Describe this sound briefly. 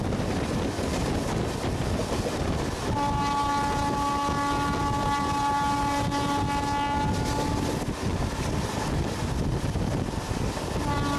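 MEMU electric train running at speed, heard from inside the carriage as a steady rush of wheel, rail and wind noise. A train horn sounds three long blasts.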